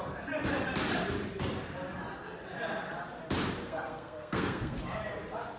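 Sharp thuds and slams in a boxing gym, about five in six seconds, spaced unevenly, over indistinct voices talking in the background.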